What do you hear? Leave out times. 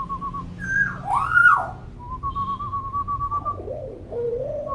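Common hill myna whistling.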